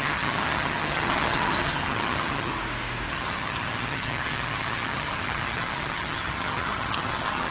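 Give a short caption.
Street traffic.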